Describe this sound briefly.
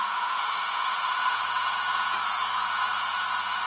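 Rollback tow truck's winch running steadily under load, a constant whine with a low hum beneath, as it draws a pickup truck up onto the bed.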